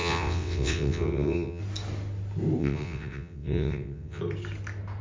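A few light clicks from a lift's push buttons being pressed and a key fob with keys being handled at the panel, over a steady low hum.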